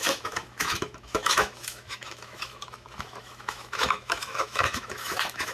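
Stiff clear plastic blister packaging crackling and clicking as it is pulled apart and the metal multitool is worked out of it: irregular crinkles with several sharper snaps, the sharpest near the start and again about four to five seconds in.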